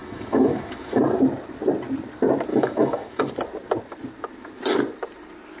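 Handling noise of a phone held inside a car: soft rustling and scraping with small clicks as it is moved about, and one sharp knock about four and a half seconds in.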